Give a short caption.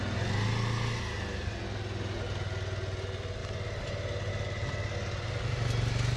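Homemade three-wheeler's 150cc single-cylinder motorcycle engine running under load off-road.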